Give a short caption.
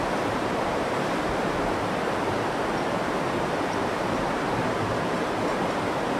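Steady rush of the Virgin River's flowing water, an even wash of noise with no change in level.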